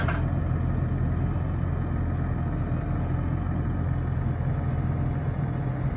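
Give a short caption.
New Holland T7.270 tractor's diesel engine idling steadily while its rear cultivator drill folds up on the hydraulics.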